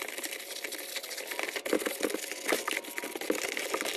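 A cleaning cloth rubbing and scrubbing over the vinyl panels of a 1970s toy play set, heard as a run of irregular soft scuffs with a few sharper knocks.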